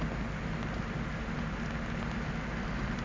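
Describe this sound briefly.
Steady drone of a vehicle's engine and tyres on a slushy, snow-covered road, heard from inside the cab, with a constant hiss over a deep low rumble.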